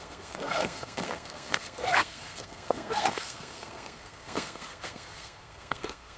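Zip of a camera backpack pulled open in several quick strokes, the loudest a little over one and a half seconds in.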